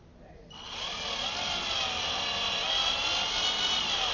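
Ingco cordless drill driving a black screw into a block of wood: the motor starts about a second in, runs with a high whine that wavers in pitch under load, and stops suddenly near the end with the screw driven in.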